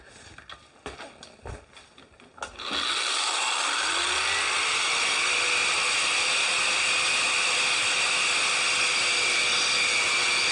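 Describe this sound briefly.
A few knocks.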